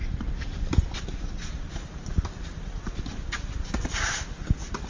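Tennis rally on a clay court: sharp pops of the ball off the racket strings and its bounces, the loudest about a second in, with the players' footsteps on the clay between shots.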